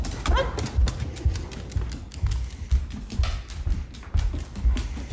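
Footsteps walking on a hard floor, a dull thump about twice a second, mixed with the light clicking of a small terrier's claws trotting on hardwood.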